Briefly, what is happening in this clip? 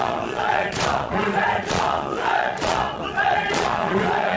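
A large crowd of Shia mourners doing matam.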